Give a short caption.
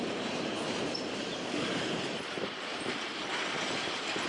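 Freight train cars rolling past close by: a continuous rumble of steel wheels on rail with repeated clicking over the rail joints and a thin wheel squeal at times.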